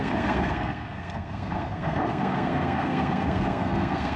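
An Ineos Grenadier 4x4's engine runs under load as it drives up a rutted dirt climb on its centre diff lock alone, with no cross-axle lockers in, and wind rumbles on the microphone.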